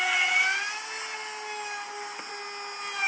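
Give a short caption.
Compact router running at high speed as it is pushed along a jig, cutting a groove into a three-quarter-inch MDF sheet to form a raised panel.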